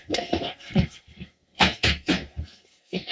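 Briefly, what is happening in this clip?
Paper cards and a cardboard watch box being handled: an irregular run of short taps, clicks and rustles with brief pauses between them.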